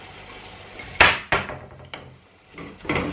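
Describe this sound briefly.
Kitchen clatter of cookware being handled: scattered knocks and clinks of a glass pot lid, a spoon and a non-stick pot.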